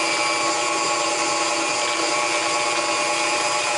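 KitchenAid tilt-head stand mixer running steadily on a raised speed setting, its motor giving a steady whine as the wire whip beats butter, sugar and egg in a stainless steel bowl.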